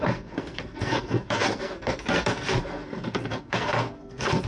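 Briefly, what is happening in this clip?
A knife sawing through the side of a large plastic water jug in rapid, uneven strokes.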